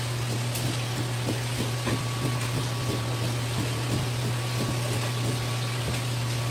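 Steady low hum under an even hiss, with a few faint soft taps.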